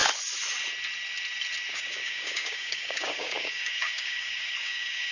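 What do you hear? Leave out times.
Stick arc welding on the steel body of a gas-cylinder wood stove.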